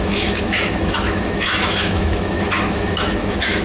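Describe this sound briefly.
Kitchen knife slicing through a baked apple cake.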